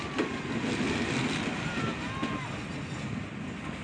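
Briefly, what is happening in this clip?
Freight wagons of a long goods train rolling past close by, their wheels clattering over the rail joints.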